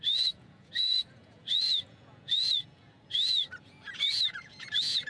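A man whistling through his lips at caged partridges to set them calling. He gives a run of seven short notes, each rising and then falling, about every 0.8 seconds.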